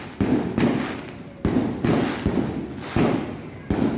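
A 49-shot, 1.9-inch firework cake firing its shots in quick succession: about six sharp bangs, roughly one every half to three-quarters of a second, each followed by a short fading crackle.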